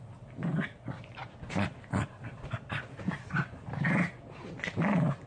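Two puppies play-fighting, growling in short, irregular bursts about every half second to second.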